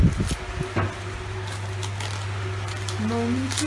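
Gift wrapping paper crinkling and tearing as a present is unwrapped, with a few heavy low thumps at the start and short crackles scattered through. A steady low hum runs underneath.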